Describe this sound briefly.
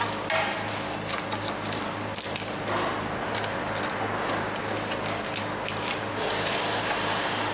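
Scattered light clicks and taps as a used rubber timing belt is slid by gloved hands over the toothed sprockets, tensioner and idler pulley of a Ford 1.8 TDCi diesel engine.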